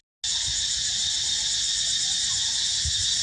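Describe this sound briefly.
Steady chorus of forest insects, an even high-pitched drone.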